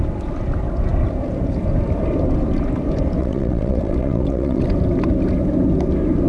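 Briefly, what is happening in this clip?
Wind buffeting the microphone in a steady, uneven rumble, with water lapping at the shore.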